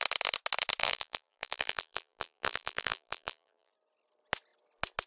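Gunfire from a line of shooters with AR-style rifles, sped up tenfold, so the shots come as a dense rattle of sharp cracks that thins after about a second into short clusters and scattered single cracks with silent gaps between.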